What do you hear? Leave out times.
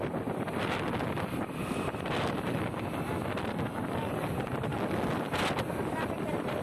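Steady wind rush buffeting the microphone of a phone held out on a moving motorcycle, with the motorcycle and road traffic running beneath it.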